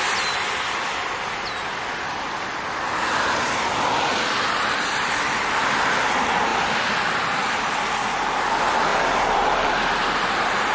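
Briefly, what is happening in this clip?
Traffic passing on a highway: a steady rush of cars that swells and fades several times as vehicles go by.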